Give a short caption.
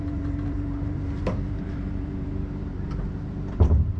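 A steady mechanical hum with a few held, even tones.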